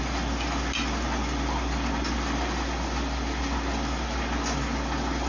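Knife and fork clicking lightly against a ceramic plate three times while chicken steak is cut, over a steady low hum and faint hiss.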